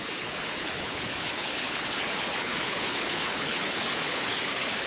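Steady rushing of surf washing onto a sandy beach, slowly growing a little louder.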